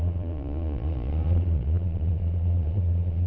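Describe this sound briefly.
Spec Miata's four-cylinder engine heard from on board at racing speed, its note climbing through the revs again and again.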